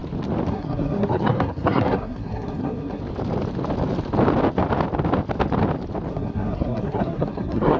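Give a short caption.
Wind buffeting the microphone of a camera on a moving horse cart, loud and gusting, over the beat of a horse's hooves on a dirt track and the rattling of the cart's wheels and shafts.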